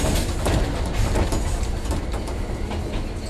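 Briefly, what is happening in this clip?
Kyoto Randen tram running along the track, heard from inside the driver's cab.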